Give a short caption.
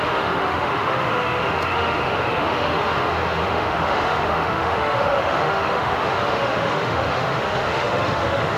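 Jet engines of a Boeing 747 Large Cargo Freighter (Dreamlifter) running as it taxis after landing.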